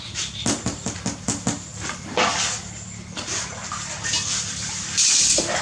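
Puppies suckling at their mother's teats: small wet smacking and clicking noises, mostly in the first half. There is a sharper burst about two seconds in and a short breathy hiss near the end.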